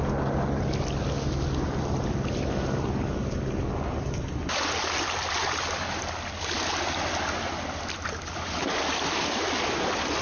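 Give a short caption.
Small boat's motor running with a steady low hum under wind and water noise.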